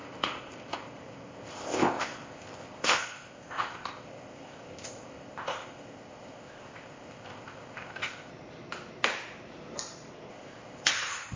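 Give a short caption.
Plastic Lego bricks clicking and knocking as they are handled and set down on a wooden table.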